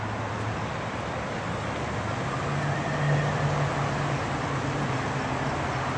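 Road traffic noise: a steady rush with a low engine hum that shifts up in pitch and grows a little louder about two and a half seconds in.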